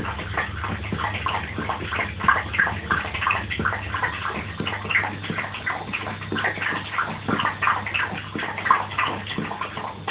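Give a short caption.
3.5-week-old Jack Russell terrier puppies scrabbling and tussling in a fleece-lined plastic dog bed: faint, irregular ticking and scratching of small claws and rustling bedding, over a low steady hum.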